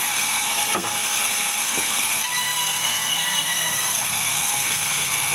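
Sawmill band saw running and ripping a wooden plank: a loud, steady hiss of blade and wood with faint whining tones, and a brief knock about half a second in.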